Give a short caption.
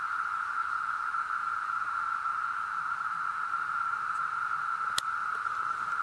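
Brood X periodical cicadas in a dense, deafening chorus: a steady, unbroken drone held on one pitch, with a couple of faint clicks.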